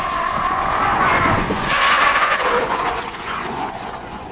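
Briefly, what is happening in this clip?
Quad-motor Rivian R1T electric pickup driven hard: the electric motors whine, rising and falling in pitch as it speeds up and slows, over tyre noise as it slides through a curve.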